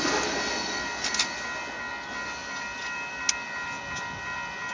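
Union Pacific manifest freight train's cars rolling away on the rails, the rumble slowly fading, with a steady high whine and a few sharp clicks, the loudest about one and a half seconds in.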